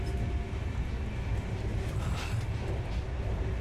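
Steady low running rumble inside a Gatimaan Express passenger coach travelling at speed on the rails.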